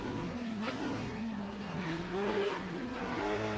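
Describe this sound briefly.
Car engine revving, its pitch rising and falling several times.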